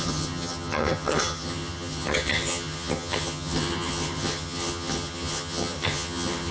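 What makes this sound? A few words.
polishing machine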